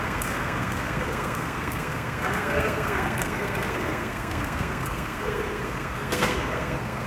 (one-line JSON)
{"title": "Rue Gallait, Schaerbeek, Belgique - Street ambience", "date": "2022-02-23 13:30:00", "description": "Cars, trams and distant conversations.\nTech Note : Ambeo Smart Headset binaural → iPhone, listen with headphones.", "latitude": "50.87", "longitude": "4.37", "altitude": "28", "timezone": "Europe/Brussels"}